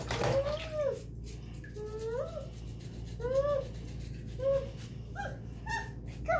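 A pet animal off-camera gives about seven short, high whining calls, each rising and falling in pitch, the later ones briefer. Small clicks and knocks from kitchen handling sound throughout, with a sharp knock about half a second in.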